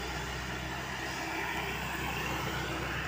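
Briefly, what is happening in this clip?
Komatsu PC78UU mini excavator's diesel engine running steadily with a low hum as it digs.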